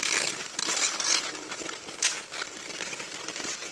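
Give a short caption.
Ice skate blades scraping across pond ice in repeated strokes as hockey sticks scuffle for the puck.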